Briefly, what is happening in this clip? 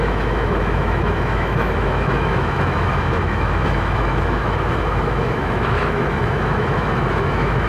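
Stainless-steel passenger cars of a long passenger train rolling past as it pulls out of a station, a steady rumble of wheels on rail with occasional light clicks.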